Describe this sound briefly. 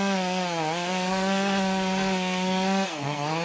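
Stihl MS 382 two-stroke chainsaw working a mahogany branch.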